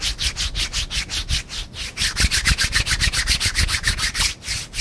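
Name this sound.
hands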